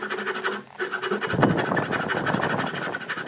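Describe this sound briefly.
A small electric power tool's motor running steadily with a constant whine. It dips briefly a few times and swells with extra noise at several points, as if the tool is loaded against the work.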